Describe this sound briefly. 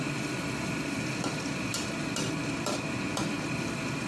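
Metal spatula scraping and knocking against a wok while mushrooms, meat and garlic chives are stir-fried, with sharp irregular clicks scattered throughout over a steady background hum.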